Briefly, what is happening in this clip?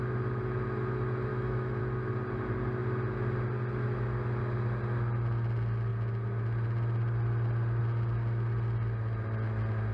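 Electric motors and propellers of a small camera aircraft humming steadily, heard from its onboard camera.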